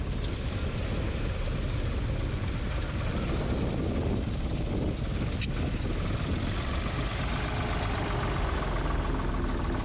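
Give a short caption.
Ford 3000's 2.9-litre three-cylinder diesel engine running steadily, heard close up from the tractor as it pulls a mounted plough.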